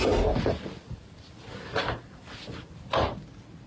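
A door knocking and bumping a few times: a longer noisy bump near the start, then two short sharp knocks about a second apart.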